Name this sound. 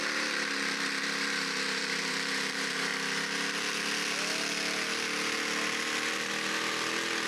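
tractor engine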